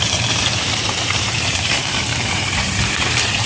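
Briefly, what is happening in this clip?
Steady hiss of water running from a garden hose, with a low rumble underneath and a few faint clicks.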